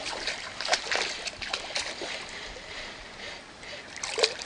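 Light, irregular splashes and trickling water from a small hooked pike being played in close to the bank.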